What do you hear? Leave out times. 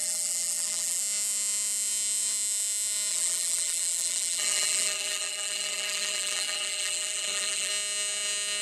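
AC TIG welding arc, running aluminum bronze filler into a cast iron casting, buzzing steadily.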